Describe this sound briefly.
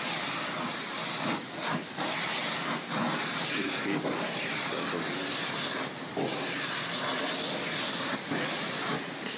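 Vacuum cleaner running, its hose nozzle drawn through a cat's fur: a steady hiss of rushing air that dips briefly many times.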